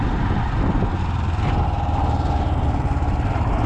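Motorcycle engine running steadily while being ridden, a low, even pulsing throb.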